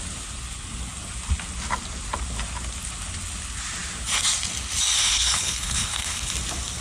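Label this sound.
frying fish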